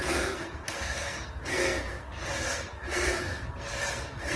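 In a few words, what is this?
breathing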